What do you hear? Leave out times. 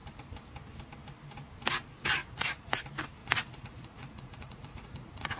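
Chef's knife chopping garlic on a plastic cutting board, the blade tapping the board in quick rhythmic runs.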